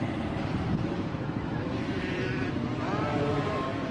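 65 cc two-stroke motocross bike engines running hard at high revs, the pitch rising and falling with the throttle as the bikes race along the dirt track.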